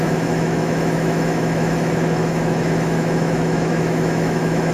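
Steady room background: a constant low hum with faint hiss, like an air conditioner or fan running, with one brief click at the very start.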